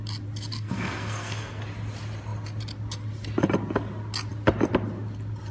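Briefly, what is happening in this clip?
Hand handling noise from a plastic squeeze bottle trailing glaze onto a ceramic tile.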